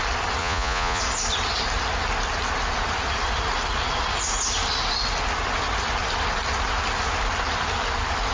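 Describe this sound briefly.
Steady rain falling, an even hiss throughout.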